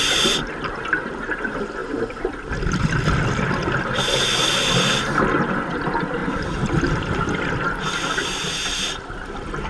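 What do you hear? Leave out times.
Scuba diver breathing through a regulator underwater.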